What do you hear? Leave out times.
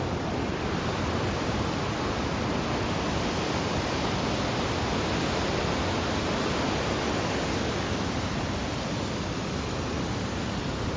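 Steady rushing of water, as of a fast creek in the canyon below.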